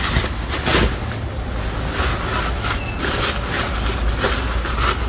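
Black plastic packaging wrap rustling and crinkling in irregular handfuls as it is handled and pulled off a new pressure washer, over a steady low rumble.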